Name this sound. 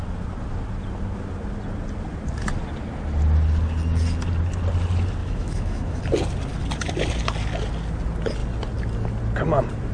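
outdoor ambience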